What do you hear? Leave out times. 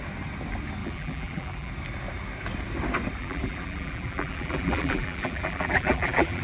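Jeep Wrangler Rubicon engine running at crawling speed as the Jeep climbs a rocky trail.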